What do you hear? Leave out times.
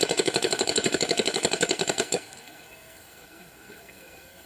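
DLX Luxe 1.5 electropneumatic paintball marker firing in PSP ramping mode.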